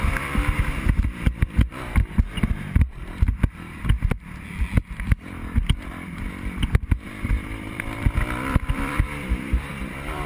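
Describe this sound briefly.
Dirt bike engine revving up and dropping back again and again as it is ridden around a motocross track, picked up by a bike-mounted action camera, with frequent sharp knocks and wind buffeting on the microphone.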